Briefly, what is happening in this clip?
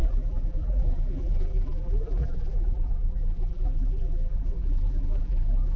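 Car audio subwoofer system, four Skar ZVX 15-inch subwoofers in a sixth-order enclosure, playing heavy bass at a steady high level. Voices can be heard faintly over the bass.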